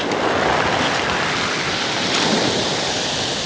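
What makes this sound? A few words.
ocean waves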